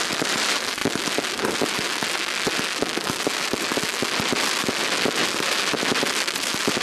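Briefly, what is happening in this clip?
Consumer firework cakes firing in quick succession: a continuous, dense crackling and popping of launched shots and bursting crackling stars, with no pause.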